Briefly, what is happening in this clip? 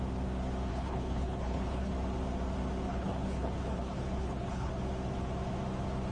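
A light aircraft's piston engine and propeller droning steadily, heard inside the cockpit; its pitch shifts slightly a few times.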